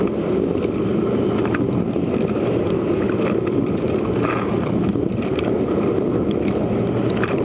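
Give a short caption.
Dishwasher running its wash cycle, heard from inside the tub: a steady rush of water thrown by the rotating spray arm over the wash pump's hum, with faint spatters now and then.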